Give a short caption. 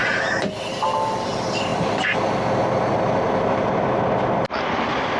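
Cummins X15 diesel in a Peterbilt truck idling steadily, heard from inside the stationary cab.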